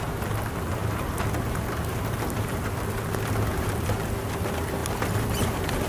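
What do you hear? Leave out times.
Rain from a thunderstorm pattering down, with single drops ticking sharply close to the microphone.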